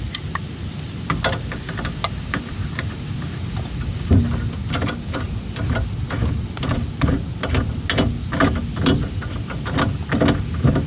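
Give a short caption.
Hand tools working on a car's front suspension and brakes: a run of quick metallic clicks and knocks.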